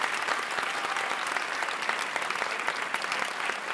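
Audience applauding: steady clapping of many hands, tailing off slightly near the end.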